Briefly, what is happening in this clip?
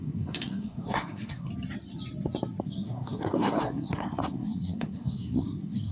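Small birds chirping and twittering over a low background hum.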